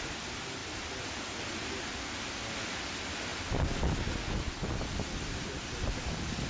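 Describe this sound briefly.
Hurricane wind and heavy rain making a steady rushing hiss.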